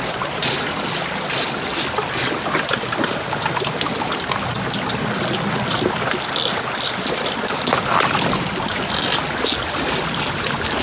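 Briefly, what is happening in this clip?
A creek running steadily, with scattered sharp clicks or knocks at irregular intervals.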